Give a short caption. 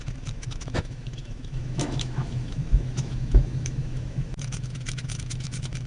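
The tip of a metal hand tool scraping and scratching at the solder side of a circuit board in short, irregular strokes, over a low steady hum.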